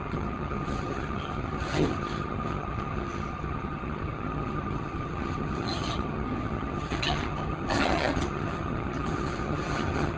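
A utility knife slitting the packing tape on a cardboard box: short scratchy slices, the longest near the end, over a steady background hum. A single sharp knock comes about one and a half seconds in.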